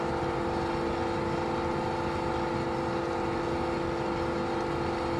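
Plastic granule (gitti) extruder running steadily as waste plastic film is fed into its barrel: an even machine hum holding several fixed tones.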